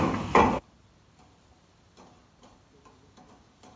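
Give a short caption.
Metal ladle clattering in a wok as food is stirred over a gas burner.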